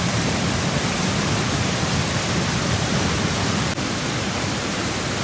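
Waterfall: the steady, even rush of water cascading over rocks into a stream pool.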